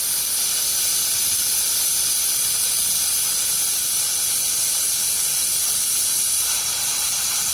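Pressure cooker venting steam through its whistle in a loud, steady hiss while the chicken curry cooks under pressure; this is one of the whistles counted to time the cooking.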